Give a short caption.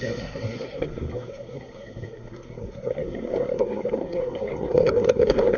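A scuba diver breathing through a regulator underwater, heard through the camera housing: a long rush of exhaled bubbles.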